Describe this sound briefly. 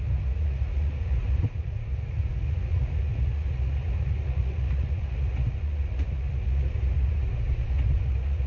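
A steady low rumble with a few faint, scattered clicks and taps.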